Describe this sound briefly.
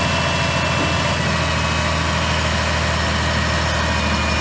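Cummins 8.3-litre inline-six turbo diesel of a 1997 Ford LT8000 dump truck running steadily.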